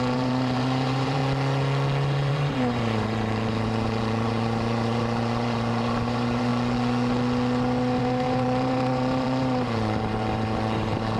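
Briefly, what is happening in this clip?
Straight-piped Volkswagen Golf Mk6 GTD's four-cylinder diesel accelerating through the gears.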